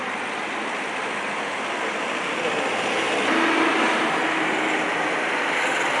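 Steady vehicle noise from engines and road traffic, getting louder about two and a half seconds in, with a steady low hum for a couple of seconds in the middle.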